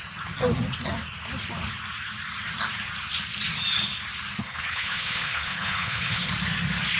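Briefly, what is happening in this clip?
Steady, high-pitched drone of insects chirring in the forest, faint but continuous.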